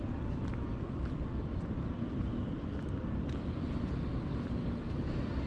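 A car driving: a steady low rumble of engine and road noise.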